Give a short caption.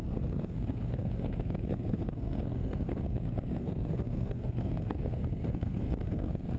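Indian cruiser's V-twin engine running at a steady cruising speed, mixed with wind rushing over the microphone. The sound holds even, with no revving or gear changes.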